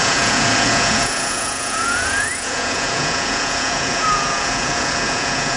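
Metal lathe running with a boring bar cutting into an OHC motorcycle engine's aluminium crankcase, enlarging the cylinder opening for a bigger bore. The machining noise is steady, with a brief rising whine about two seconds in.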